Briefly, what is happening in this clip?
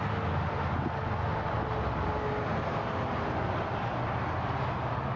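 Steady motor-vehicle noise: engines running and traffic, a continuous rushing sound with a low hum that shifts in pitch a few times.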